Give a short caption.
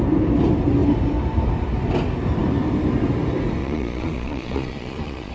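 A Bombardier Flexity low-floor tram running past and fading away.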